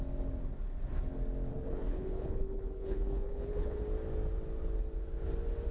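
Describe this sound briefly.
Ford Mustang Shelby GT500's supercharged V8 heard from inside the cabin at racing speed. The engine note climbs in pitch under full throttle, drops away under braking and downshifts, and climbs again several times, over a heavy constant rumble of road and wind noise.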